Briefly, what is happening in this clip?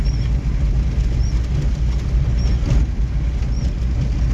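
Inside a car's cabin: steady low engine and road rumble as the car drives slowly along a muddy dirt road.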